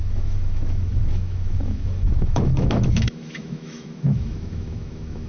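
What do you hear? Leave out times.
Low rumble of wind buffeting the microphone.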